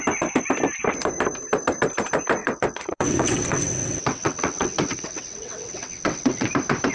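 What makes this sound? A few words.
wood chopping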